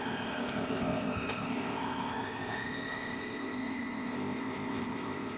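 Stepper motors of a delta 3D printer driving the arms as the nozzle carriage moves across the bed: a steady whine whose tones slide down and then rise slowly. There is one sharp click just after the start, and the motors stop shortly before the end.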